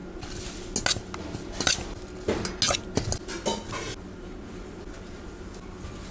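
Utensils clinking and knocking against a metal mixing bowl and a serving bowl as salad is tossed and plated. Several sharp clinks come between about one and four seconds in, the loudest near two seconds, then it goes quieter.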